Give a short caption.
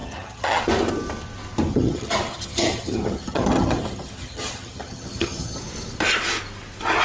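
A long wooden spoon stirring and scraping a thick mix of ground sesame and hazelnuts into sugar syrup in a large aluminium pot. The spoon knocks irregularly against the pot's sides.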